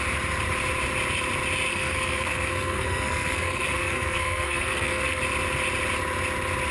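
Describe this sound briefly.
Racing kart engine running hard on track.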